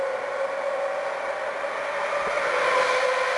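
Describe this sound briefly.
Race car engine running at high, steady revs.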